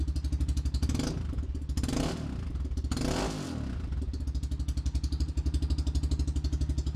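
Honda ATC 200X three-wheeler's single-cylinder four-stroke engine idling through a 45-degree exhaust tip that aims the exhaust at the ground to cut the noise. The throttle is blipped a few times about one to three seconds in, then it settles back to idle and cuts off at the very end.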